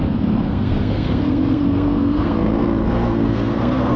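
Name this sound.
vehicle engine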